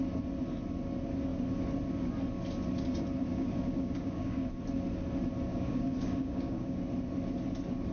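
Inside a Stadler FLIRT 4 electric multiple unit (SŽ class 510) running along the line: a steady rumble of the wheels and running gear with a constant hum from the electric drive. A few faint high ticks come about three seconds and six seconds in.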